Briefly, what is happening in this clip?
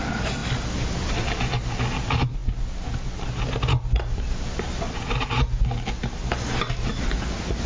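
Small hand carving chisel paring and scraping into a wooden board in close-up: a continuous dry scratching of steel on wood, with short breaks between strokes.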